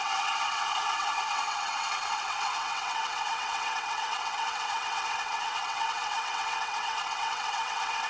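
ESU LokSound sound decoder's diesel engine sound playing through the small 23 mm speaker in a Hornby OO-gauge Class 60 model, running steadily at idle. It sounds thin and hissy, with no low end.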